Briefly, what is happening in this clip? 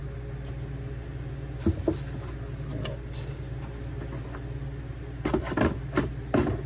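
Handling noise: a battery-powered mini chainsaw knocking and clattering against its hard plastic carrying case on a wooden workbench.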